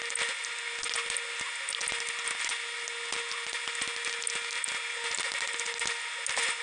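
Close-miked eating of roast chicken: soft, irregular wet smacks and clicks of chewing and lip smacking as meat is bitten off and eaten by hand. A faint steady hum sits underneath.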